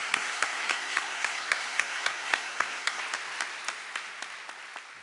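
Audience applauding, a dense patter of hand claps that dies down and cuts off near the end.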